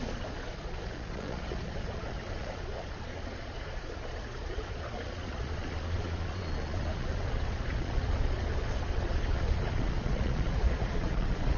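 Shallow mountain stream running over a stony riffle: a steady rush of water that grows a little louder over the second half.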